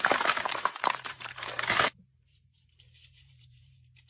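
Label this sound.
slime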